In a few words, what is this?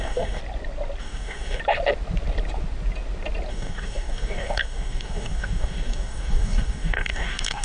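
water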